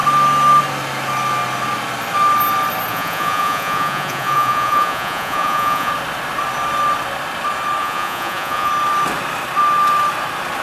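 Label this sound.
back-up alarm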